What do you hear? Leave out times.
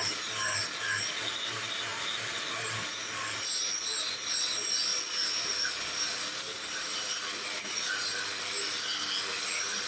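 Caowang CW1336 wall chaser, an 1800 W single-blade machine fitted with a grinding disc, grinding a concrete floor: a steady, loud grinding rasp over the motor's whine.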